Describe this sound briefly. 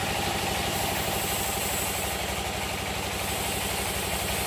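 Sawmill machinery running steadily: an even, engine-like drone at a constant level.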